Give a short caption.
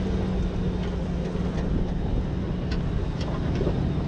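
Toyota Land Cruiser 100 series engine pulling steadily under load as the truck climbs a steep dirt track, with tyre and road noise beneath.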